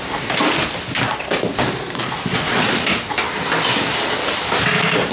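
Scattered light knocks, clicks and rustles of objects being handled and people moving, with one sharper knock a little under half a second in.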